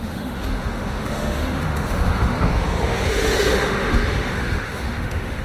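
A vehicle passing, its noise swelling to a peak about three seconds in and then fading, over a steady low rumble of wind on the microphone.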